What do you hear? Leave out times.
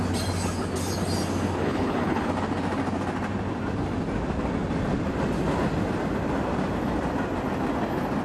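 Diesel freight train passing, its locomotives' engines running with a steady low tone and the cars rumbling over the rails.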